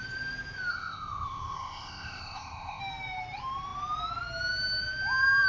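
Police siren wailing: slow rising and falling sweeps of a few seconds each, with a second overlapping wail.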